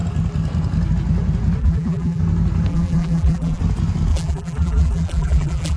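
Can-Am Renegade XMR 1000's Rotax V-twin idling steadily through an aftermarket exhaust, a deep, even rumble. A few light clicks come in near the end.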